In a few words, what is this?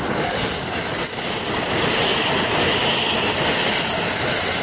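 level crossing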